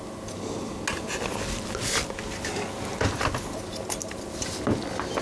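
Light clicks and taps of a RAMPS circuit board being handled while a stepper driver module is pushed onto its header pins. There is a short scrape about one and a half seconds in and a few sharp clicks, the loudest about two and a half and four and a half seconds in.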